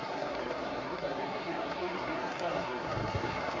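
A 7.5 kW three-phase induction motor belt-driving a custom permanent-magnet alternator at about 600 rpm, running steadily with an even hum and whine.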